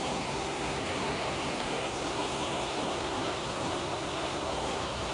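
Steady rush of falling water from a mini golf course's waterfall, starting abruptly just after the start.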